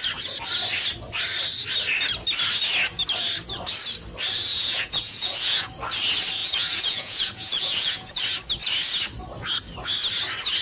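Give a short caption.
Mongoose lure call recording: a dense, continuous run of rapid high-pitched chirping and chattering, mongoose calls mixed with chick peeping, broken by frequent brief dropouts.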